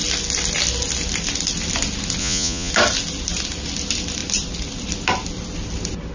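Hot tempering oil with dried red chillies and curry leaves sizzling in curd, the hiss slowly dying away. A steel spoon clinks against the ceramic bowl as it is stirred, sharply about two and a half seconds in and again about four and a half seconds in.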